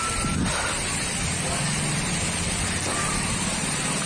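A steady low engine hum, with a short high beep near the start.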